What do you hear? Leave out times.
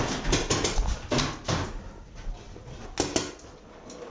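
Paintball markers firing: short strings of sharp, rapid pops in several separate volleys, heard from inside a small wooden shed.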